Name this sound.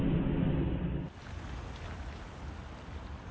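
explosion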